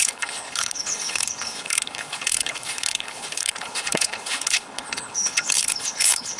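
Ratchet of a torque wrench with a 10 mm socket clicking in short bursts, about two a second, as the handle is swung back and forth to run down the bolts of a timing chain tensioner.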